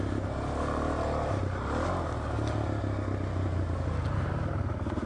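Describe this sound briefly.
Suzuki DR-Z400S single-cylinder four-stroke engine running under way, its revs rising and falling with the throttle as the bike climbs a rocky trail. Scattered scrapes, clicks and knocks from the bike going over rocks.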